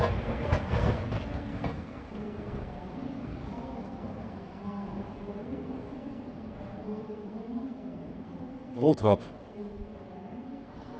Soundscapes > Urban
Berlin - escalator hard
I recorded this while visiting Berlin in 2022 on a Zoom field recorder. This is the sound of an escalator at one of the metro stations.
traveling, public-transport, fieldrecorder, berlin, germany